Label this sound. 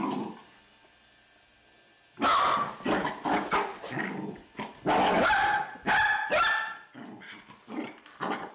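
dog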